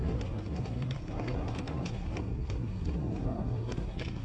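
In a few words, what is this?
traffic noise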